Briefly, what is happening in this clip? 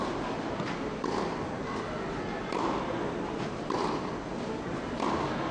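Tennis ball being hit back and forth in a steady practice rally on a clay court.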